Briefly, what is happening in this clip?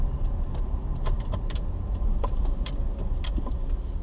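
Car driving, heard from inside the cabin.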